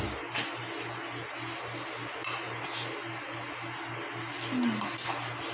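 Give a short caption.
Metal spoon stirring dry flour and cornstarch on a plate, clinking sharply against the plate several times, over a low steady hum.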